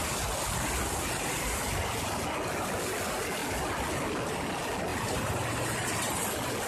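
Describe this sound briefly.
Steady rumble and rush of a vehicle in motion, heard from on board as it drives along a paved road.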